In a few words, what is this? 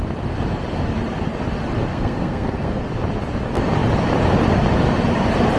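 train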